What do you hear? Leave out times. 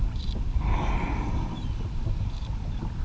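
Wind buffeting the microphone and choppy water slapping against a sea kayak's hull.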